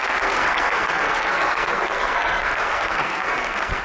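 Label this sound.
applause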